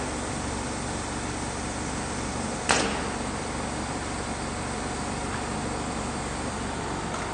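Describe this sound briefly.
Pneumatic bottle filling and capping machine working over a steady mechanical hum.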